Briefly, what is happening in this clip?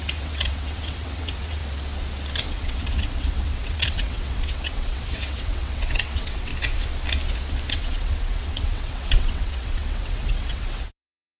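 Small knife scraping the bark off a cane clarinet-reed blank in short pulling strokes.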